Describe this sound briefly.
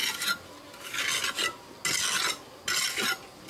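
Steel bricklaying trowel scraping and spreading cement mortar along a brick course, with bricks knocked and set into the mortar.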